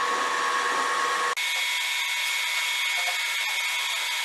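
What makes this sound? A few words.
lathe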